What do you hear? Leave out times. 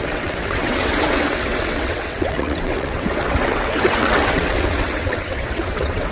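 Ocean waves breaking and washing up the shore.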